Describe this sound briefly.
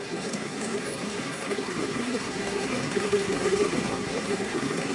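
Bowling machine's spinning wheels running with a steady hum.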